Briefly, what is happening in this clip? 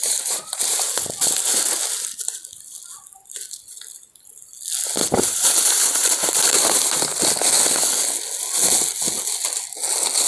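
Plastic bubble wrap crinkling and crackling as hands pull it off a flexible-leg gorilla tripod.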